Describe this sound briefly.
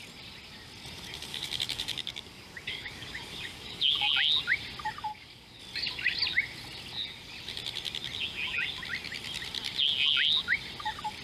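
Birds chirping repeatedly in short calls, several at once.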